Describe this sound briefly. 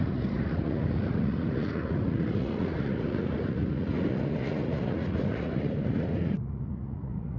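EA-6B Prowler twin J52 turbojet engines at takeoff power, a loud jet noise that builds as an aircraft rolls down the runway and lifts off.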